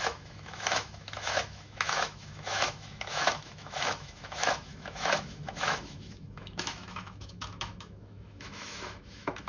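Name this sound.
banknotes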